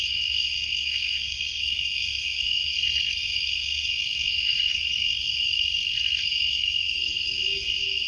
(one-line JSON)
{"title": "Edward G Bevan Fish and Wildlife Management Area, Millville, NJ, USA - owls and insects", "date": "2008-07-14 00:15:00", "description": "great horned owls, insect drone\nfostex fr2le, at3032 omni", "latitude": "39.33", "longitude": "-75.07", "altitude": "26", "timezone": "America/New_York"}